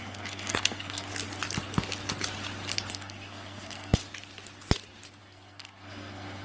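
Clear plastic shrink-wrap band crinkling and crackling as it is peeled off a plastic surprise-egg capsule, with two sharp clicks a little past halfway.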